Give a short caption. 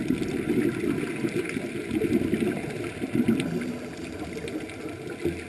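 Muffled underwater noise from a scuba diver's regulator.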